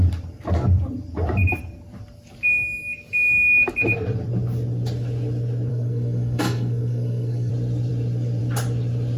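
Panasonic NA-F140B6 top-load washing machine: rhythmic churning of the wash until about one and a half seconds in, then its control panel beeps three times, the last two longer, and after a click a motor starts up and runs with a steady low hum.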